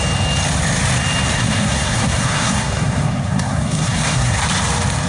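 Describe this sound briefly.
Kubota SVL compact track loader with a forestry mulcher head running hard, its diesel engine and spinning mulcher drum giving a steady din, with louder crackling surges as the drum chews into brush and trees. Its reversing alarm beeps in three spells as the machine backs up.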